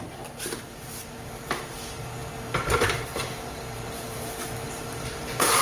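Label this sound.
blender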